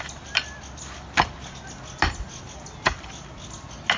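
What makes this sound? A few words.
hoe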